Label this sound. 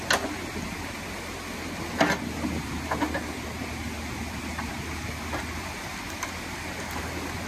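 excavator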